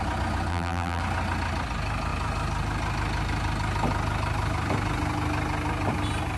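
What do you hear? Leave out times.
JCB 3DX backhoe loader's diesel engine running steadily, revving up louder at times as the hydraulics work the arm and loader.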